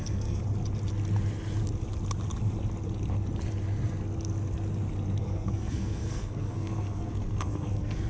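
Boat engine idling steadily, a constant low hum, with wind and water noise around it and a few faint clicks.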